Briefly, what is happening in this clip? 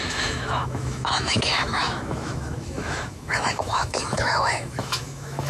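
A person whispering quietly, with a faint low hum that comes and goes in the background.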